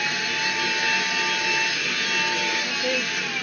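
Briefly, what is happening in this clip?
Black & Decker cordless handheld vacuum running with a steady, slightly wavering motor whine as it sucks over a doormat.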